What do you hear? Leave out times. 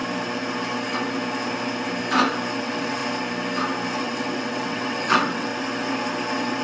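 Drill press running steadily as a twist drill bores into a steel workpiece.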